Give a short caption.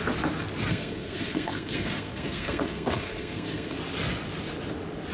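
A hand kneading raw beef mince with yogurt and spice paste in a glass dish.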